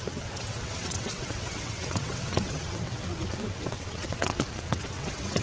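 Steady rain falling on forest leaves, with scattered heavier drops landing as sharp taps, several close together about four and a half seconds in.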